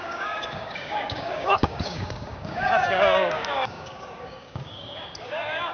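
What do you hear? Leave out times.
Volleyball players' short shouted calls during a rally.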